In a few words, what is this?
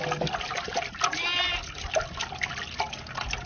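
sheep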